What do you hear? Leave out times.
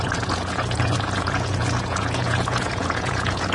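Ginataang chicken, chicken in coconut milk, bubbling steadily as it simmers in a pan, with a steady low hum underneath.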